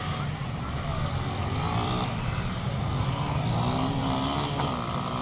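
Dirt bike engines running at the start line, idling with throttle blips that rise and fall in pitch several times.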